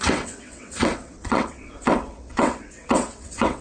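Kitchen knife slicing red and green chili peppers on a wooden cutting board: about seven sharp knocks of the blade on the board, roughly two a second and unevenly spaced.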